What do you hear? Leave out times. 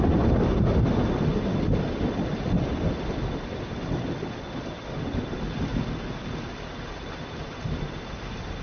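Thunderstorm: steady rain hiss.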